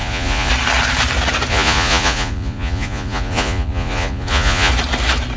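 A small plastic bag of square resin diamond-painting drills being shaken with a scrap of dryer sheet inside. The bag crinkles while the drills rattle, steadily for about two and a half seconds, then in shorter bursts.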